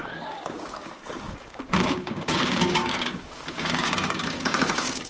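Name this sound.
outboard motor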